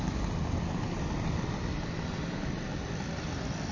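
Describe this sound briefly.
Outdoor city street noise with a steady low traffic rumble.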